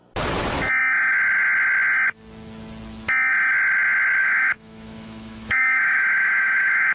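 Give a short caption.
Emergency Alert System header tones.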